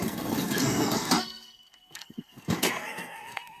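Radio-controlled monster truck's motor whining up and down in pitch over a rough hiss as it drives on gravel, then a sharp knock about one and a half seconds in, followed by a few lighter knocks and clanks.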